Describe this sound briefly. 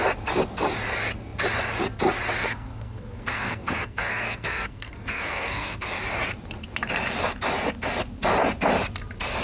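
Aerosol spray can of Rust-Oleum Professional primer hissing in many short bursts with brief pauses between them, as primer is sprayed onto bare sheet metal.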